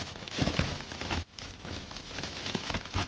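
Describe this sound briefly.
Crinkling and rustling of a foil-faced bubble insulation sheet being handled and pulled away.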